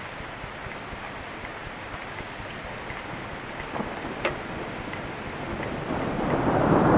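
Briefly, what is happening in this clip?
Thunder rolling over steady rain.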